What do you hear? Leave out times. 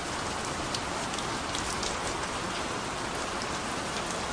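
Steady rain on a window pane, with scattered sharp ticks of single drops striking the glass.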